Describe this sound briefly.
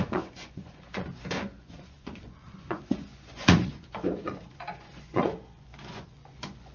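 Metal fittings and hand tools clinking and knocking as a compression fitting and ball valve are handled on a fuel tank.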